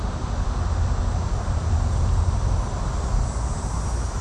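Outdoor ambience: a steady low rumble, with faint, high-pitched insect trilling that grows clearer about halfway through.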